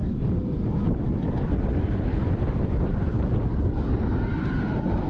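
Wind rushing over the microphone and the steady rumble of the Manta flying coaster train running along its steel track.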